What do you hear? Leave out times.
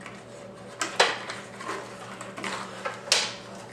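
Wooden toys clacking and knocking: irregular light clicks and knocks from a wooden activity cube and its bead maze being handled.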